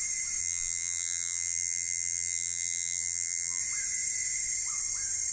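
A steady, high insect-like trilling with a thin steady tone beneath it. Short upward chirps come at irregular intervals, more often in the second half.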